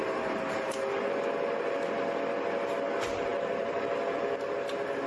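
Conventional engine lathe running steadily, its spindle and gearbox giving a constant whining hum, with a few sharp clicks. It is running on test after its chafed control wire, which had kept blowing the control-circuit fuse, was rerouted and repaired.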